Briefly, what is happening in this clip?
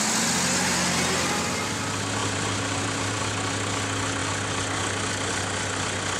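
Diesel engines of heavy farm machinery at a maize silage harvest, running under load: a wheel loader on the silage clamp, a tractor with a silage trailer and a forage harvester. The engine note changes abruptly several times as the shots change.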